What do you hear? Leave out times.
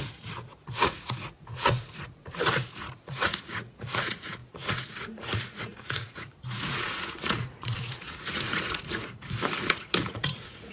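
Slime being squished and kneaded by hand, giving rapid wet clicks and pops of trapped air.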